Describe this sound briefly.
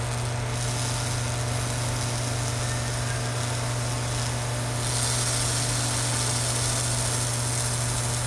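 Handheld laser rust cleaner working on a steel chisel blade: a steady low hum, with a hiss from the rust being blasted off that grows and fades in stretches as the beam scans the metal.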